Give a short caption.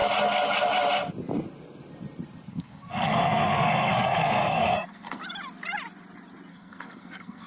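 A run of short workshop sounds cut one after another.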